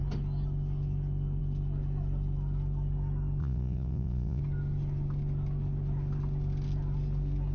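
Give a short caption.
Steady low hum of a BTS Skytrain car standing at a station, heard from inside the car.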